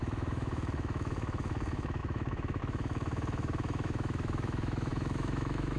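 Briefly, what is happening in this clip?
Off-road motorcycle engine running continuously.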